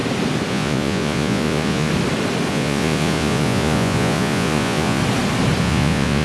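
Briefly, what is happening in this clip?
Continuous rushing roar of breaking ocean surf.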